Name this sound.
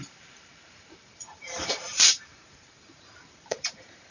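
knock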